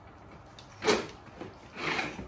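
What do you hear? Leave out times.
Scattered knocks and rustling from baby monkeys moving on hollow plastic chairs while pomegranate pieces are handled.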